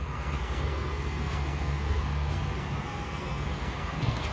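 Pickup truck's freshly rebuilt engine idling with a steady low rumble; the owner says it badly needs a tune.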